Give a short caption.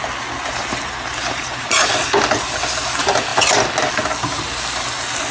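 Corned beef fried rice sizzling in a pan with a steady hiss, stirred with a utensil that scrapes the pan a few times.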